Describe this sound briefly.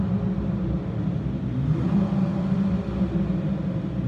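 Dodge Charger SXT's V6 exhaust, fitted with an aftermarket turbine-style muffler, drives toward the microphone with a steady low drone.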